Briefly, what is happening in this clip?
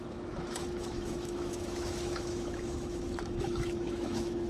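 A steady single-pitched motor drone that grows gradually louder, with wind rumbling on the microphone and light clicks and rustles of steps through grass and over rocks.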